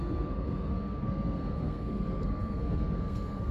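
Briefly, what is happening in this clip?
Running noise of a SEPTA electric commuter train heard from inside the cab: a steady rumble of wheels on rail with a constant high whine over it and a few faint clicks.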